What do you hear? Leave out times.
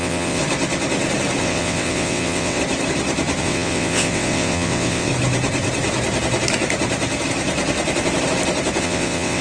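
Embroidery machine running steadily.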